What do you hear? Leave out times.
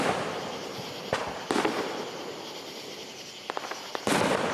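Aerial firework shells bursting in a steady string of sharp booms, each trailing off in a fading echo.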